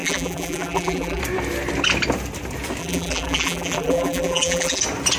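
A flock of budgerigars chirping and chattering while feeding, with scattered short, sharp chirps that come thickest in the last two seconds. Lower drawn-out notes run underneath.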